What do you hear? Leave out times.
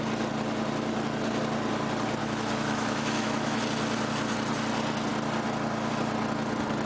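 1999 Murray rear-engine riding mower's 12 hp Briggs & Stratton engine running steadily while mowing grass.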